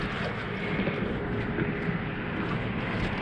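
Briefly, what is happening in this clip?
Wind buffeting the microphone and choppy water lapping against the jon boat's hull.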